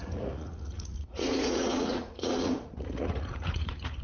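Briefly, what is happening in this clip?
Close-miked eating sounds: instant noodles slurped hard into the mouth.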